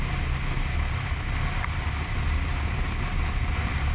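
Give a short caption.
Motorcycle riding at road speed: wind rushing over the microphone with the engine running underneath.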